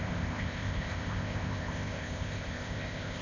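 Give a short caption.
Loaded freight cars of a long mixed freight train (centerbeam lumber flatcars and coil cars) rolling past, a steady heavy rumble of steel wheels on rail.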